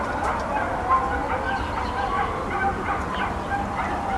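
Many birds calling at once: a dense chorus of short overlapping chirps and whistles, with a longer falling whistle near the end.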